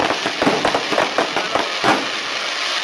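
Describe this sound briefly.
Fireworks going off: a dense, continuous crackle of many small bangs and pops as rockets rise and burst overhead.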